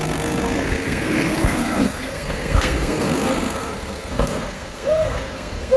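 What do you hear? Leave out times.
Mountain bike rolling down a dirt trail: a steady rush of tyre and wind noise.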